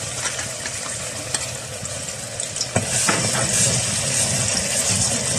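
Hot oil sizzling as onion and yogurt paste goes into a metal pot of whole spices and is stirred with a ladle; the sizzle gets louder about three seconds in, with a few clicks of the spoon against the pot.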